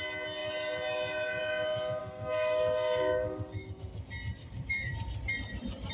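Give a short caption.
Diesel locomotive's air horn blowing for the grade crossing: a long blast.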